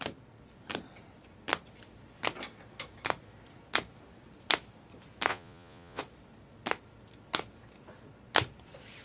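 Sharp plastic clicks, about one every three quarters of a second, as trading cards in rigid plastic top loaders are flipped one by one off the front of a stack and knock against each other.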